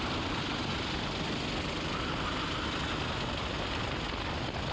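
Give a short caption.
Racing go-kart engine running hard at race speed, heard from onboard the kart.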